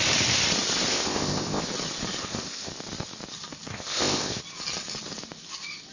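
Water splashed onto a hot, oiled iron tawa, sizzling and hissing into steam. A loud burst comes at once and eases off, and a second splash flares up about four seconds in.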